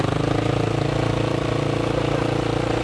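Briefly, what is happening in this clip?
A motorcycle engine running at a steady road speed.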